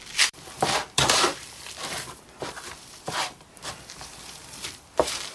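Hands kneading and pressing a crumbly bread-and-cheese paste on a baking tray: irregular soft crunching and rustling as the bread breaks up under the palms and knuckles, with a sharper press near the end.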